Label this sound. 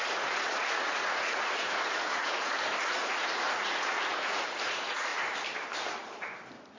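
applause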